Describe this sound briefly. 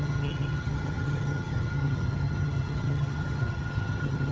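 Diesel-electric locomotive engine running with a steady low rumble throughout, under a steady thin high tone.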